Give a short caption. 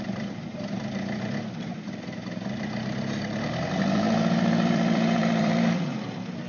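Forklift engine idling.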